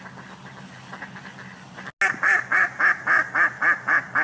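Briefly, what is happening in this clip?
Ducks quacking.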